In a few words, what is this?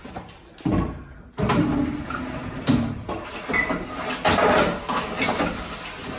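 drywall lift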